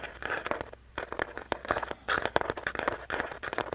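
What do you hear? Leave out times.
Rapid, continuous tapping and scratching on plastic objects.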